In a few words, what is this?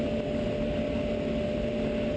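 motorboat engine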